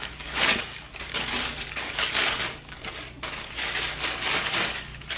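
Tissue paper crinkling and rustling in irregular bursts as it is pulled aside inside a cardboard shoe box.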